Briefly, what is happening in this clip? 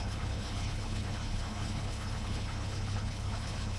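Skid steer engine running steadily as its loader arms lift a car body.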